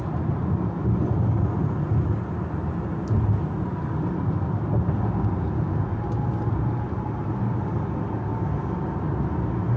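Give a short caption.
Steady road noise from a car driving: a low, even rumble of tyres and engine with no distinct events.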